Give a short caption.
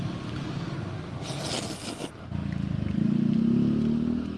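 Roadside traffic with motorbikes going past.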